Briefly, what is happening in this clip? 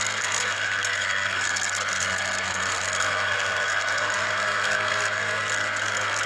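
Honda CBR125R's single-cylinder four-stroke engine running steadily under way, heard from the bike with rushing wind noise on the microphone.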